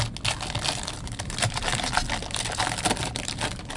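Wrapper of a Topps Series 1 jumbo baseball card pack being torn open and crinkled by hand, a fast run of crackles and small tearing clicks, with the card stack handled near the end.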